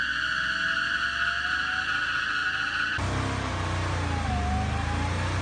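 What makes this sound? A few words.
pickup truck burnout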